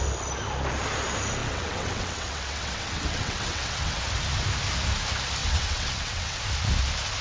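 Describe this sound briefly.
Heavy rain hissing steadily on rainforest foliage.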